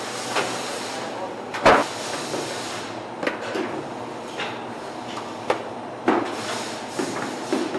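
A fish-portion packing line running: a steady clatter of conveyor machinery and plastic modular belts, broken by irregular sharp clacks and knocks, the loudest about two seconds in.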